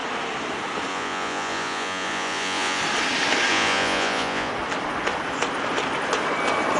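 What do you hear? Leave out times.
Tram running along street rails with a steady rumble.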